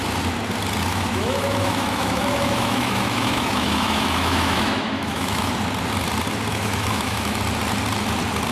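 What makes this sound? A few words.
tractor engine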